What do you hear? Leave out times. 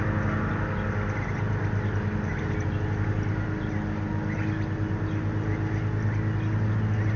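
A steady low hum with a fainter overtone over a constant hiss.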